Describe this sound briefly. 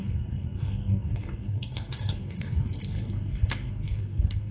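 Crickets chirring in a steady high trill, over a low background rumble, with scattered small clicks of stray cats chewing fish scraps.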